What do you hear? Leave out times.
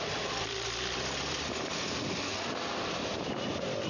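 Steady city traffic.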